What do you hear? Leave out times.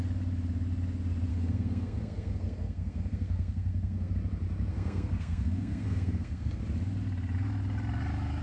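ATV engine running under way, its pitch rising and falling as the throttle is opened and eased off.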